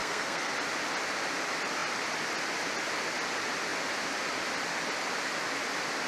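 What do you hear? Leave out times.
Steady, even rush of a mountain stream running through a rocky gorge.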